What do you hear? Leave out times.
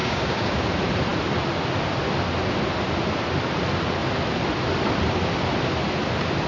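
Fast-flowing river rushing over rocks and small rapids: a steady, even rush of water.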